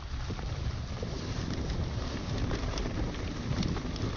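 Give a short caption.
Wind buffeting the microphone of a handlebar-view camera on a mountain bike riding downhill, with tall grass swishing against the bike and many short rattles and knocks from the bike over rough ground.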